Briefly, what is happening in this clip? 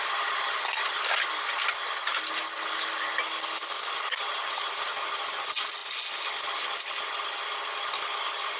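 Food frying under a lid in a pan, a steady sizzle. Over it come sharp knife taps on a plastic cutting board as a tomato is sliced.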